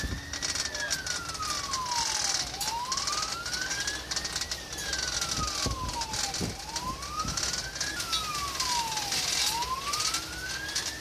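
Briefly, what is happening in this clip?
Fire engine's wailing siren heard from inside the cab of a CAS 20 Scania fire tender.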